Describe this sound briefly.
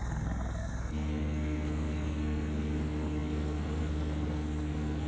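V-22 Osprey tiltrotor running its rotors on the runway, a loud noise with a pulsing low beat.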